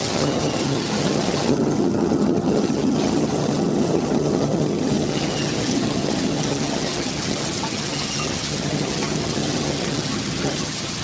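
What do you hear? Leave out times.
Steady rain falling, with thunder.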